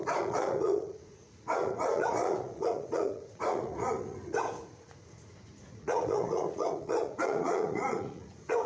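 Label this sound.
dog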